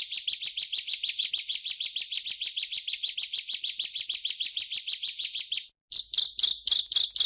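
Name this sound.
songbird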